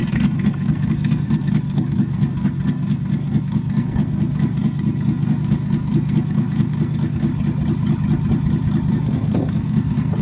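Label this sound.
truck engine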